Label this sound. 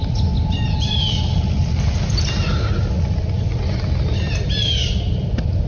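bird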